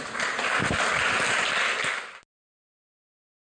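Audience applauding, swelling about half a second in, then cutting off suddenly.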